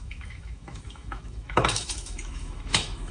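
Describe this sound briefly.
Squares of dark chocolate snapped apart by hand and dropped into a frying pan of melting butter: a few sharp snaps and clicks in small clusters, with quieter handling in between.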